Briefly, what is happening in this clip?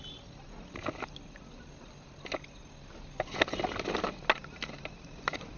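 Dry clay slate pieces being snapped and crumbled by hand, a run of sharp cracks and crisp clicks.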